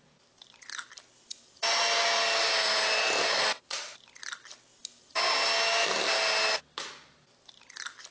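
Electric beater motor running twice, for a second or two each time, as an egg is beaten into thick choux pastry dough; it starts and stops abruptly, with a few soft taps in between.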